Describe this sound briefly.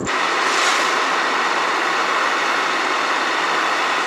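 A kei van driving, its road and engine noise a steady low rumble.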